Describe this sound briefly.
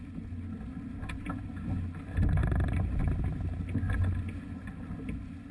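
Sailing yacht under way: steady low wind rumble on the camera's microphone and water rushing along the hull.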